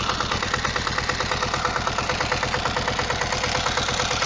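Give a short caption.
Sommer diesel motorcycle's single-cylinder air-cooled Hatz diesel engine idling with a rapid, even beat.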